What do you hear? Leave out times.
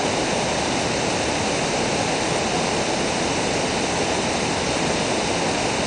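Steady rush of river water pouring over shallow rock-ledge cascades and rapids close by, even and unbroken throughout.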